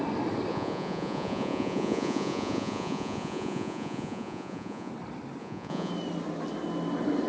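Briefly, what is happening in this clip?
Trams rolling past close by on street track.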